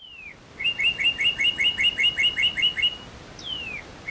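A songbird singing: a single falling whistle, then a fast run of two-note chirps at about five a second, then another falling whistle near the end.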